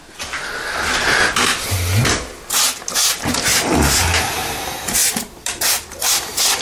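Hand trigger spray bottle squirting water in a series of short sprays onto fresh polyurethane foam around a wooden window frame, wetting the foam so that it cures, with some rubbing and handling noise.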